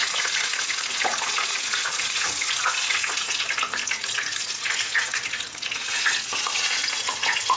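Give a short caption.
Battered borage leaves deep-frying in hot sunflower oil: a steady, loud sizzle with dense crackling.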